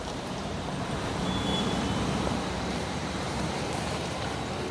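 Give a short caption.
City street traffic noise.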